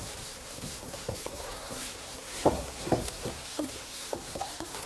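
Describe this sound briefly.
A handheld duster rubbing across a whiteboard as marker writing is wiped off: a run of short wiping strokes.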